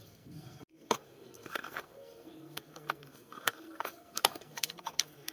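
Scattered sharp clicks and knocks of hands working a motorcycle's speedometer cable and its metal fittings, some seven or eight separate taps over a few seconds.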